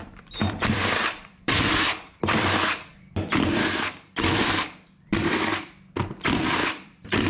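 Cordless drill spinning 10 mm bolts out of a supercharger lid with a socket, in short runs of about half a second, roughly one a second, eight or so in a row.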